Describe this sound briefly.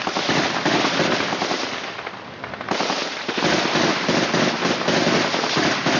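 Automatic gunfire in long, rapid bursts.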